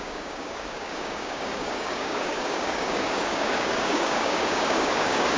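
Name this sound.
rushing noise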